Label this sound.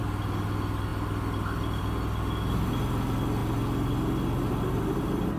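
wood chipper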